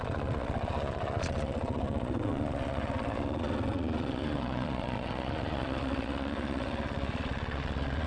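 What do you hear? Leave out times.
KTM 500 EXC-F dirt bike's single-cylinder four-stroke engine running at low speed.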